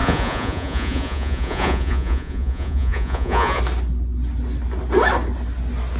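A zipper on a soft travel bag being pulled open or shut in a few short strokes, about four over several seconds.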